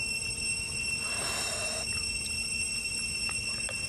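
Steady high-pitched trilling of night insects, with a brief rustle about one and a half seconds in as hands pull meat from a foil-wrapped cooked snake. A few sharp crackles come near the end.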